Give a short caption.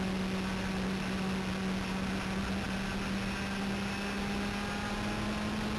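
Twin 100cc two-stroke engines of a laydown enduro racing kart running loud at full throttle, the note climbing slowly as the kart gathers speed.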